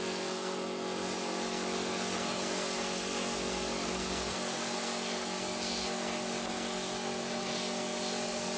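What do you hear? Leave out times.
Pressure washer running steadily: its motor and pump hum under the hiss of the high-pressure water jet striking a mud-caked car.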